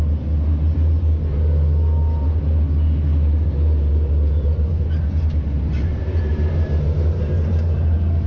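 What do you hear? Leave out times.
Rosomak 8x8 wheeled armoured vehicles' diesel engines driving past at close range: a loud, steady low drone with tyre rumble.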